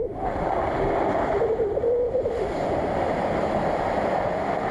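Nissan Patrol 4x4 ploughing through a muddy puddle, its engine running under load while water and mud slosh around the tyres. The engine note rises and falls in the first couple of seconds over a steady loud wash.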